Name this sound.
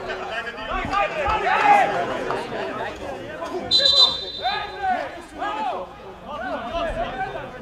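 voices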